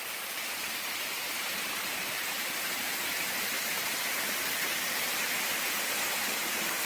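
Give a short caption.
Water of a small waterfall rushing over rock ledges.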